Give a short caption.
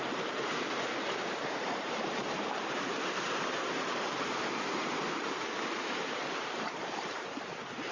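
Small sea waves breaking and washing over shoreline rocks, the surge swelling and easing several times.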